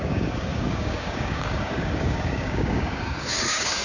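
Low, steady rumbling of wind buffeting the microphone, with a brief louder hiss about three and a half seconds in.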